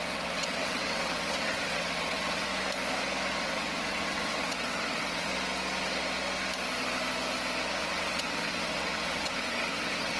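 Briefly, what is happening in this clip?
Kubota compact tractor's diesel engine running steadily as it pulls a rear-mounted ridger through soil between sugarcane rows, earthing up.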